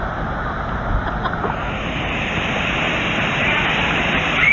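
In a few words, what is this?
water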